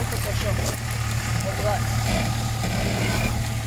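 Range Rover P38's engine running steadily at low revs, a constant low hum with no revving, with faint voices over it.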